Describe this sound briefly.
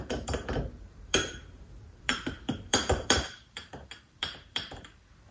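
Clinks and knocks of crockery and utensils being handled.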